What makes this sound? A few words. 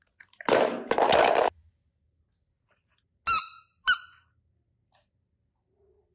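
plastic toys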